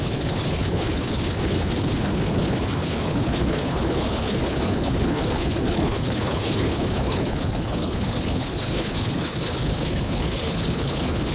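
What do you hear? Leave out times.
Kart engine running flat out under way, close to the microphone, loud and overloaded without a break.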